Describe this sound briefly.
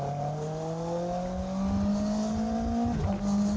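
Sport motorcycle engine running at riding speed.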